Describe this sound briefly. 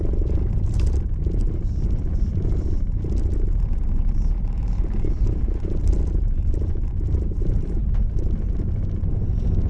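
Low, steady rumble of a Subaru XV driving slowly, heard inside the car's cabin, with a few faint light ticks.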